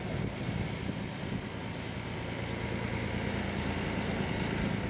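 The diesel engine of an LDH diesel-hydraulic shunting locomotive running steadily while it shunts tank wagons, a low engine note under a steady high hiss.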